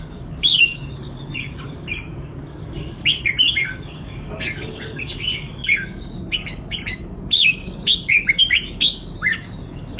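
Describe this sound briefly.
Red-whiskered bulbuls singing against each other: quick, bright phrases of rising and falling whistled notes, one after another with short pauses between them.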